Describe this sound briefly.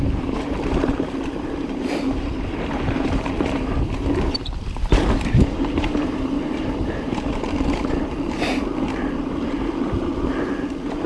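Mountain bike descending a dirt bike-park trail.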